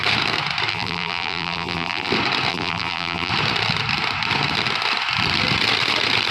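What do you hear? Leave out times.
Ground fountain firework spraying sparks: a continuous hissing crackle.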